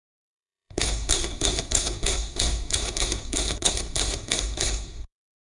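Typewriter keys striking one at a time, about thirteen even keystrokes at roughly three a second over a low hum. They start about half a second in and stop about four and a half seconds in.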